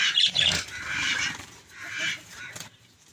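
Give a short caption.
Chickens clucking and finches fluttering in a wire cage, in scattered irregular bursts.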